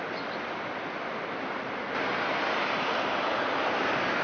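Steady outdoor wash of wind and water, with no distinct engine note. About two seconds in it steps up louder and brighter in hiss.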